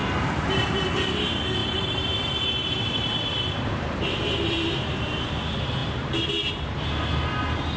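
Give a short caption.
Busy city road traffic rumbling steadily.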